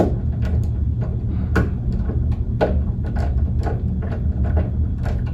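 Phillips screwdriver driving a screw to fasten a pinball topper to the cabinet's backbox, giving a dozen or so light, sharp clicks at irregular intervals. A steady low hum runs underneath.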